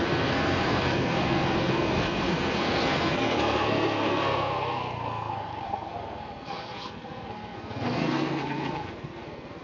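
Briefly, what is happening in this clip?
Motor scooter riding, a steady rush of wind and engine noise with a faint whine.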